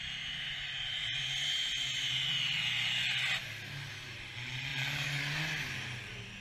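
Off-road racing vehicles driving past one after another through mud, engines revving hard with a high whine. The sound builds as the first vehicle closes in and drops off abruptly about three and a half seconds in, then more engines rise as the next vehicles come by.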